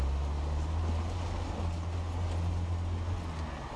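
Land Rover engine running steadily under load while the vehicle wades through a river, with water splashing and surging against the bodywork. The engine note drops near the end.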